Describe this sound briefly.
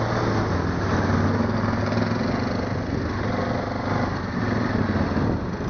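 ATV engine revving hard while driving through water, with water splashing.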